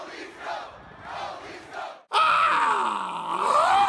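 A crowd shouting for the first two seconds. Then, after a brief gap, a man lets out one loud, long, drawn-out yell whose pitch dips and then climbs.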